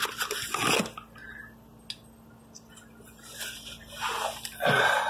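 Rustling and bumping of a camera being handled and set in place, then a lull with a single sharp click, and faint rustling of hands working near the end. A faint steady hum lies underneath.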